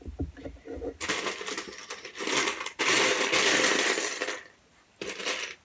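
Loose LEGO bricks clattering as a hand rummages through a plastic bin of them for about three and a half seconds, loudest near the end. Small clicks of bricks being handled come before and after.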